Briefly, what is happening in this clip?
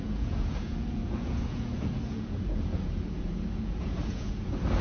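Steady low rumble of a moving passenger vehicle heard from a seat inside.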